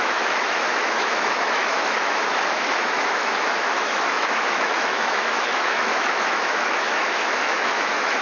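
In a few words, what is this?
applause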